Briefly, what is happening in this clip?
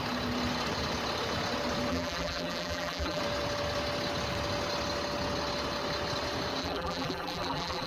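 A 2005 GMC C7500 box truck's engine idling steadily, with a faint steady whine over the rumble.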